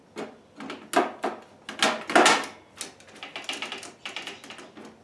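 Clear plastic blade guard and anti-kickback assembly of a WEN 3720 table saw being worked loose from its mount: an irregular series of plastic and metal clacks and rattles, loudest about two seconds in, as the stubborn guard resists coming out.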